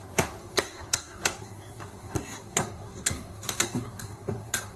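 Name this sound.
spatula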